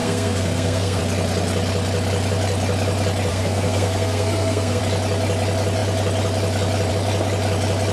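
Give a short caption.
Rat rod truck's engine running through short dual straight pipes.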